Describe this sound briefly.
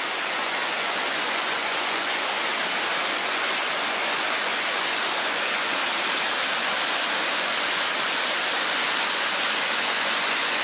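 Waterfall in the Dolgoch ravine.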